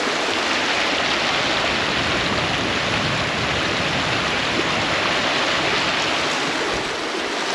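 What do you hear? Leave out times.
Shallow stream running over stones, a steady rushing and rippling of water.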